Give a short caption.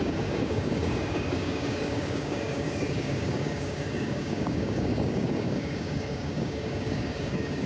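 Double-stack intermodal well cars of a freight train rolling past close by: a loud, steady rumble and rattle of steel wheels on rail, with faint high wheel squeal now and then.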